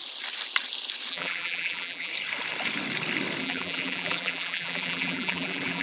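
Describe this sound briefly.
Running water, a steady trickling, splashing flow, with a few small knocks. Its tone changes abruptly a few times.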